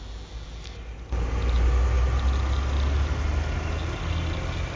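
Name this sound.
engine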